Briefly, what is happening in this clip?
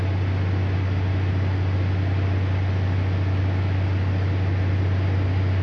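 Excavator diesel engine running steadily, heard from inside the cab.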